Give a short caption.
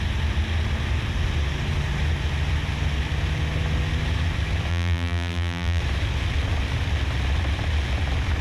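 NASCAR stock car's V8 at racing speed, heard as a steady, heavy rumble and rush of wind over the roof-mounted camera's microphone that mostly buries the engine.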